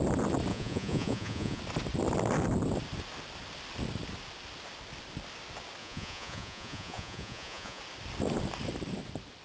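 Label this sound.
wind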